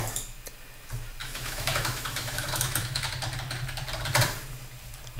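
Typing on a computer keyboard, a run of faint keystrokes entering a terminal command, with one harder keystroke about four and a half seconds in, over a low steady hum.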